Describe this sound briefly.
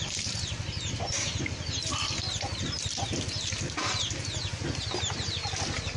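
Chickens clucking in the yard, with water poured from a plastic scoop splashing over a horse's back now and then.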